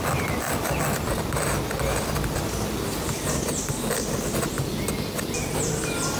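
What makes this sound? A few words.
dip pen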